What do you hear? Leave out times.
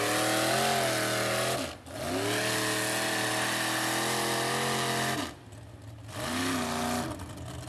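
Mud trucks' engines revving hard through a mud pit, the pitch climbing and falling again and again as the throttle is worked, with several sudden short dips in the sound.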